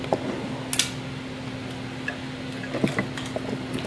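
Plastic Lego Bionicle parts clicking and knocking as they are handled and fitted together. The clicks are sparse, with a sharp one about a second in and a small cluster near the end. A faint steady hum runs underneath.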